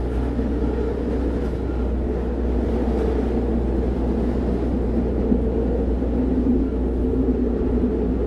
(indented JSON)
{
  "title": "Poznan, express tram line, Plaza Mall to Solidarnosci Avenue - tram ride",
  "date": "2012-07-18 10:52:00",
  "description": "the cartridge bursts with a squall of intricate metallic rattle, deep drone, and massive swooshes",
  "latitude": "52.44",
  "longitude": "16.92",
  "altitude": "84",
  "timezone": "Europe/Warsaw"
}